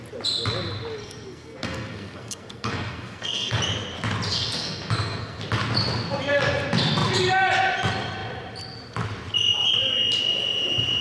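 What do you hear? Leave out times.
Basketballs bouncing on a hardwood gym floor and sneakers squeaking in short, sliding chirps during play, with voices calling out in the echoing hall.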